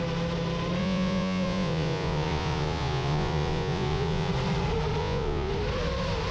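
FPV quadcopter's brushless motors and propellers whining steadily, the pitch drifting down a little midway and wavering up and down near the end as the throttle changes.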